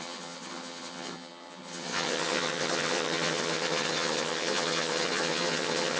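XS0012 lockstitch moccasin sewing machine with its motor humming, then starting to stitch leather about one and a half seconds in: a fast, steady, even clatter.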